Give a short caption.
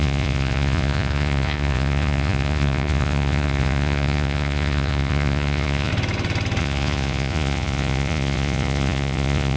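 Small wooden boat's engine running steadily underway, a constant low drone with no break.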